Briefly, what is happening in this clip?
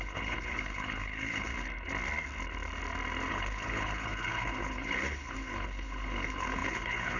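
Husqvarna TE300i's fuel-injected two-stroke engine on a moving dirt bike, its pitch rising and falling continuously with the throttle. Heavy wind rumble on the bike-mounted camera runs under it.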